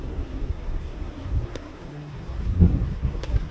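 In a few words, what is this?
wind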